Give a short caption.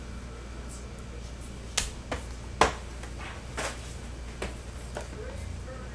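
Scattered sharp clicks and taps of trading cards and a plastic card holder being handled on a tabletop.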